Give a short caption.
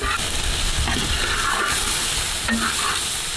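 Shallots, garlic and green chillies sizzling in hot coconut oil in an earthen clay pot, stirred with a wooden spatula that scrapes and knocks against the pot many times.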